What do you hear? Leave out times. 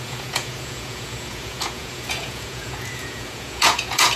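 Scattered light clicks.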